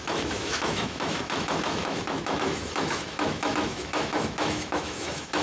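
Chalk writing on a blackboard: a quick run of sharp taps and scratches, several a second, as words are written out stroke by stroke.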